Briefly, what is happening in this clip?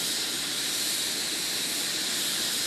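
Air-ambulance helicopter's turbine engine running: a steady high whine over a constant rushing noise.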